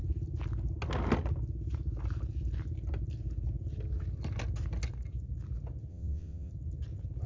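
Footsteps crunching on a gravel path, irregular short crunches over a steady low rumble, one louder crunch about a second in.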